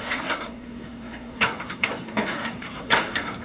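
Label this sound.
cordless drill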